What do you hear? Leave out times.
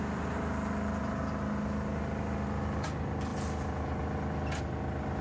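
Vermeer BC1230 wood chipper's engine starting a moment in and running steadily.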